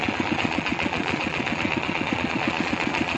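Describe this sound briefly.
Engine of a water-well boring rig running steadily with a fast, even beat.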